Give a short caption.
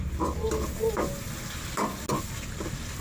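Sliced tomatoes sizzling as they are stirred into a pan of frying pork, garlic and onion, a metal utensil scraping and tapping against the pan at irregular intervals.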